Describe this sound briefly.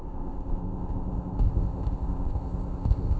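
Car driving on the road, with engine and tyre rumble heard from inside the cabin through a dashcam microphone.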